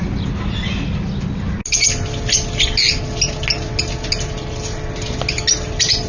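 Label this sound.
lovebird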